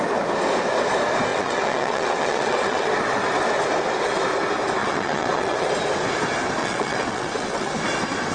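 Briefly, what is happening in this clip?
Level-crossing warning bell ringing over the steady hum of idling road vehicles.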